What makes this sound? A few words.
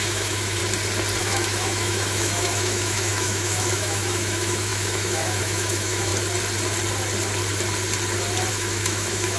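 frying onions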